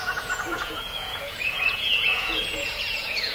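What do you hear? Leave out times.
Several birds chirping and calling over one another, with quick rising and falling notes.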